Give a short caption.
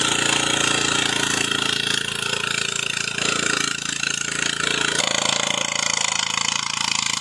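Power weeder's small engine running continuously, its note and loudness shifting several times as it works.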